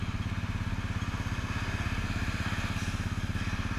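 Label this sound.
scooter engine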